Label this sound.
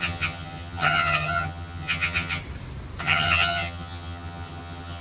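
cat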